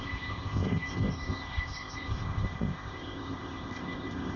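DB Cargo class 6400 diesel-electric locomotive running steadily as it hauls ballast hopper wagons past, with a constant engine drone and steady high-pitched ringing tones over it, and a few low thumps about a second in and near three seconds.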